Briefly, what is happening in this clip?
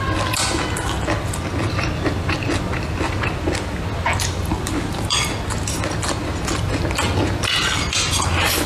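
Close-miked eating: many sharp clicks of chopsticks against a bowl, with chewing and biting in between.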